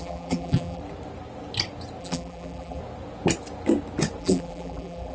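Clear plastic Elmer's glue bottle squeezed by hand to empty it into a bowl: scattered crackling clicks from the flexing plastic and wet squishes of the glue, coming more thickly about three and a half seconds in.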